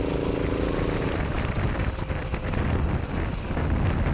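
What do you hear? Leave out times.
Rental go-kart's small engine running close by, heard from the driver's seat.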